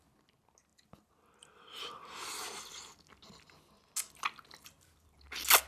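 Close-miked eating of a jumbo prawn in Cajun sauce: a soft wet smacking about two seconds in, then a run of sharp bites and crunches, the loudest a little before the end.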